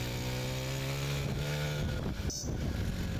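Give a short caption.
Motorcycle engine running while being ridden.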